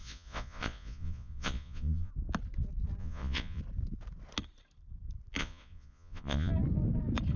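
Sharp hammer blows on stones and a wooden post, about one a second, as a post is knocked upright and wedged at its base. Near the end a steady low rumble sets in under the blows.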